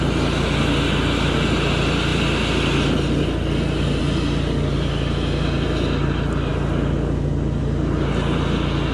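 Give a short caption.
Drain jetter's engine-driven high-pressure pump running steadily with a constant drone while the jetter hose is fed into the sewer pipe to clean the line.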